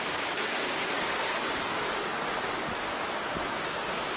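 Waterfall pouring over a rock lip into a gorge: a steady, even rush of falling water.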